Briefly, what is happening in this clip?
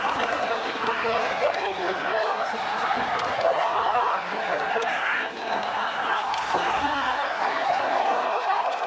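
Spectators shouting and cheering on swimmers during a race, with many voices calling out in repeated rising-and-falling shouts over steady crowd noise.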